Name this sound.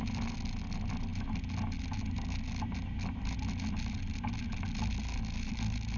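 UTV engine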